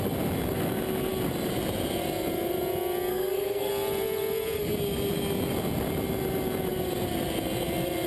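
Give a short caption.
Race sport bike's engine at high revs, heard from on board, its pitch climbing and dipping with throttle and gear changes, over a heavy rush of wind.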